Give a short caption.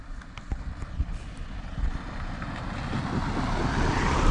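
A road vehicle passing close by.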